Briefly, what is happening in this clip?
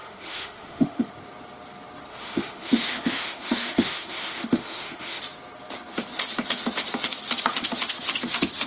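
220-grit sandpaper rubbed by hand over the old shellac finish of a wooden radio cabinet in runs of quick back-and-forth strokes with short pauses. It is scuffing the crazed shellac to break the glaze, not sanding down to bare wood.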